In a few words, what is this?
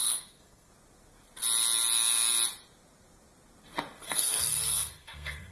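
tattoo machine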